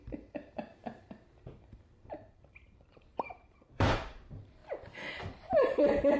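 A woman's stifled laughter: quiet breathy puffs, a single sharp knock about four seconds in, then loud open laughter near the end.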